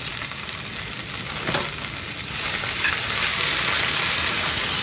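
Leafy greens sizzling in a frying pan, the sizzle growing louder about halfway through as they are turned with long cooking chopsticks; a single light tap just before.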